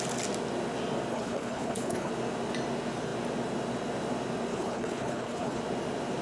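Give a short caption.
Steady hum of a fan or air conditioner.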